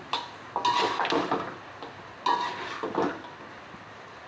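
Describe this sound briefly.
Metal spatula scraping and clinking against a wok while stir-frying chicken pieces in spice paste, in irregular strokes.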